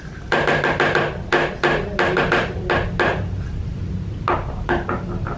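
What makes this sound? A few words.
table banging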